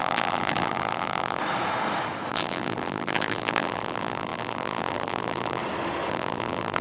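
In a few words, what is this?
spray truck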